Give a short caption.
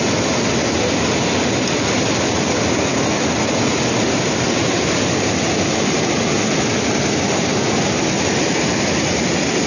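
Steady rush of a heavy, fast flow of water pouring over a dam's spillway weir and tumbling through a boulder-strewn riverbed.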